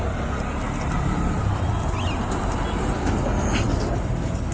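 Steady low rumble of passing road traffic, swelling a little in the middle, with a few faint light clicks.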